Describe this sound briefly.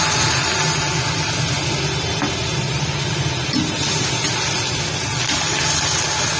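Agathi keerai (sesbania leaves) stir-frying in a pan, a steady sizzle with a few light clicks of a metal spatula against the pan.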